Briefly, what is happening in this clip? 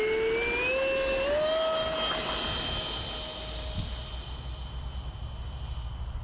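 Electric ducted fan of a 64 mm StarMax F-18 RC jet spooling up for a takeoff run.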